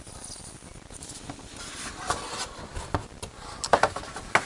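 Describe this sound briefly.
X-Acto craft knife cutting through foam board and its tough paper backing, the blade pressed hard along a scored line.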